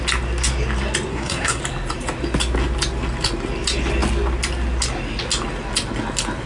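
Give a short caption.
Chewing of soft, fatty braised pork belly.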